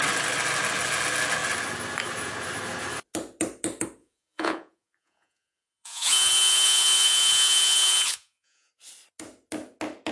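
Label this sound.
drill press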